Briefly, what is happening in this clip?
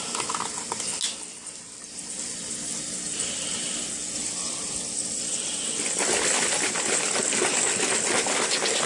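Chicken broth poured from a carton into a pot of vegetables cooking in butter.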